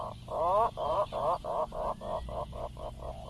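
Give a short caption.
Atlantic puffin calling in repeated bouts. Each call opens with a drawn-out moan that rises and falls in pitch.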